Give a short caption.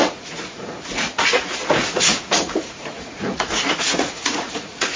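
Plastic food packaging crinkling and rustling as it is handled.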